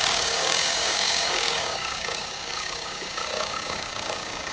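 Cordless electric screwdriver running steadily as it drives a bolt on top of the dash, a whir that starts abruptly, fades slightly over about five seconds and cuts off just before the end.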